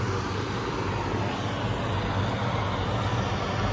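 Hot air balloon's propane burner firing: a steady rushing noise with a low hum underneath.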